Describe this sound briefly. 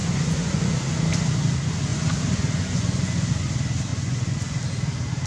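Steady low hum of a running engine, even throughout, with a few faint clicks.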